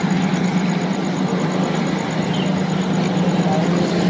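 Steady street traffic of motorbikes crossing a railway level crossing: small engines running and passing, with a constant low hum.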